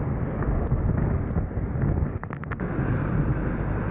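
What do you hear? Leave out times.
Search-and-rescue helicopter hovering close overhead, its rotor noise blended with downwash wind rushing over the microphone.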